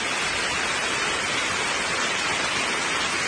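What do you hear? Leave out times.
Torrential rain and fast-flowing floodwater making a loud, steady rushing hiss that does not let up.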